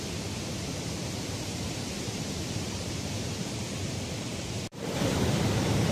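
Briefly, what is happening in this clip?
Waterfall in flood: muddy floodwater rushing over and between rock ledges in a loud, steady, even rush.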